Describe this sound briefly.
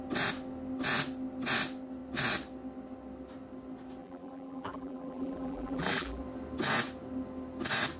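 MIG wire welder laying short bursts of weld, about two dozen pulses in three runs with short pauses between, stitch-welding a steel patch panel into a rusted frame rail. A steady hum runs underneath.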